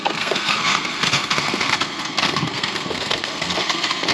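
Ground fountain firework spraying sparks: a continuous hiss dotted with rapid crackling pops.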